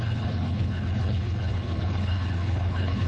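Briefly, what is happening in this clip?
Train running: a steady low rumble with a fast, even clatter and faint steady tones above it.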